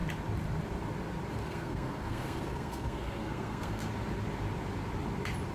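Steady room noise like a running fan, with a few faint clicks and taps as toy pieces are handled on a tabletop.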